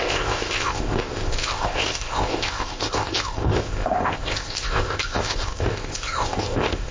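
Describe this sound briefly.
Close-miked crunching of shaved ice: a metal spoon digging and scraping through a bowl of packed shaved ice, and the ice crunching as it is chewed. There are dense, irregular crackles all the way through.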